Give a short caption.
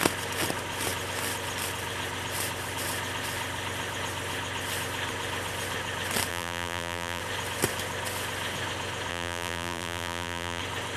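New Holland TN75DA tractor's diesel engine idling steadily and faintly, with a few short sharp clicks and knocks over it.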